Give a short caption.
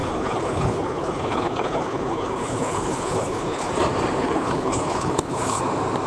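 R62A New York City subway train in motion, heard from inside the front car: a steady rumble and clatter of wheels on rail.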